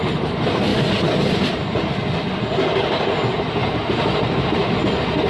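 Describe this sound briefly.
Express train coaches running at speed, heard through an open window: a steady rush of wheel and track noise with a clatter over the rail joints.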